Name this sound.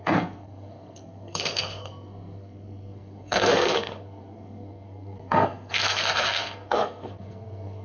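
dog kibble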